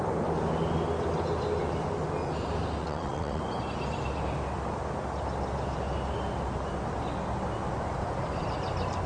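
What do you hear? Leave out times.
Outdoor woodland ambience: a steady low rumble of distant engine noise, with faint, scattered bird chirps.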